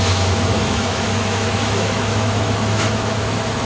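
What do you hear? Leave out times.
A dense swarm of western honeybees in flight, a steady buzzing hum.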